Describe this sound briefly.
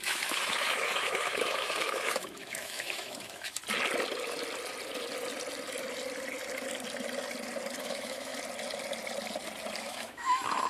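Water from a garden hose pouring into a white plastic bucket.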